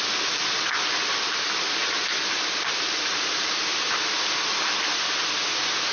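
Steady, even hiss with a few faint, short clicks, one about half a second in and two more around two to two and a half seconds in.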